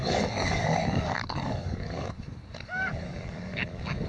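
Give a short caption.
Bull southern elephant seals fighting chest to chest, with rough, low guttural grunting and growling that runs almost without a break.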